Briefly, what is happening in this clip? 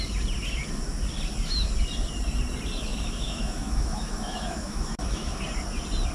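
Outdoor ambience of wild birds chirping with many short calls, over a steady high insect drone and a constant low rumble.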